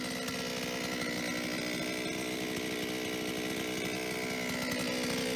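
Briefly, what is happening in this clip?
Solo 644 chainsaw's two-stroke engine idling steadily with a metallic rattle ("das Ding klappert"). The rattle is piston slap from a worn piston, which was later measured with about 0.12 mm of clearance in the cylinder.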